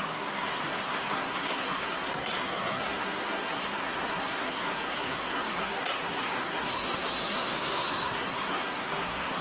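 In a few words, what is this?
train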